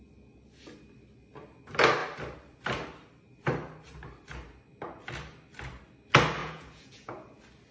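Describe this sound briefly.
A kitchen knife chopping raw shrimp on a plastic cutting board: a run of irregular knocks of the blade on the board, mincing the shrimp fine, with two of the strokes much louder than the rest.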